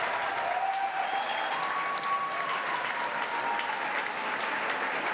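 Audience applauding steadily at the end of a jazz band piece.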